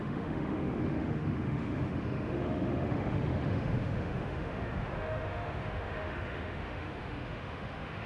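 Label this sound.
jet airliner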